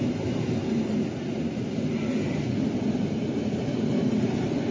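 Coaches of a locomotive-hauled intercity passenger train rolling past close by at speed, a steady rumble of wheels on the rails.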